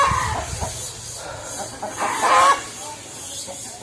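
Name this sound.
chicken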